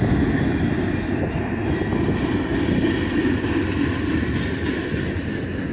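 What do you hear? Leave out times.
Freight cars of a long manifest train rolling past at speed, mostly tank cars and covered hoppers.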